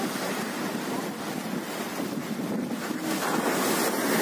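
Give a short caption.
Storm wind buffeting the microphone over the rush of rough sea waves breaking against and surging over a sea wall.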